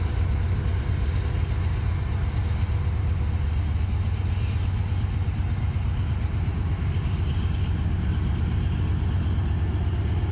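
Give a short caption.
Union Pacific diesel locomotives running with a steady, loud low rumble of their engines.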